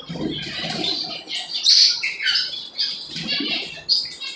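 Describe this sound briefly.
Peach-faced lovebirds chattering.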